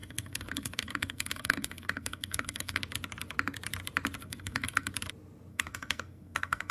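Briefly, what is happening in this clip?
Typing on a Matrix Lab Navi mechanical keyboard with Cherry Hyperglide MX Black linear switches in a full aluminium plate with no foam, under GMK keycaps. It is a fast, steady run of keystrokes with two short pauses.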